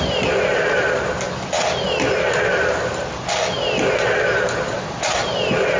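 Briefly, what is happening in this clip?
Battery-powered toy RC tank firing soft foam pellets.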